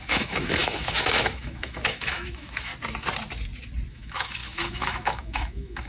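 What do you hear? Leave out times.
Paper banknotes rustling and crinkling as they are handled and laid on a cash envelope, with many light clicks and taps. It is faint.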